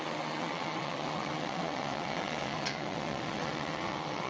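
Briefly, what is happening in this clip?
Airbus A350-900's Rolls-Royce Trent XWB jet engines running as the airliner rolls out along the runway after landing.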